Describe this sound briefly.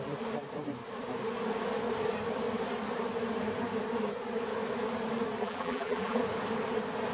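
A large swarm of honeybees buzzing in one steady, unbroken hum as the bees mass over and around a wooden hive box.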